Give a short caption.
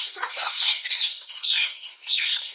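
Excitable monkeys calling, a run of high-pitched squawking calls in bursts with short gaps between.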